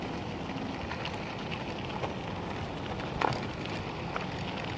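Scooter tyres rolling over a dirt and gravel road: a steady crackling hiss with scattered small clicks, and one brief louder knock about three and a half seconds in.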